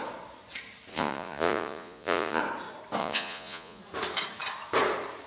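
A metal kitchen utensil knocked over and over, about two strikes a second, each dying away quickly; a couple of strikes near the middle leave a brief high metallic ring.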